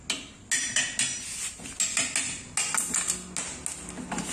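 Metal motorcycle exhaust pipes and parts clinking and knocking against each other as they are handled, a quick irregular run of sharp clinks, some ringing briefly.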